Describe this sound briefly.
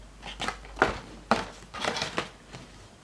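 Handling noise from a plastic infrared thermometer and its printed cardboard packaging card being turned over in the hands.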